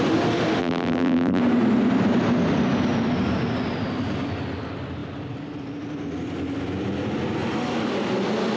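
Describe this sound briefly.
Turbocharged diesel engine of a light limited super stock pulling tractor running wide open under load on the sled.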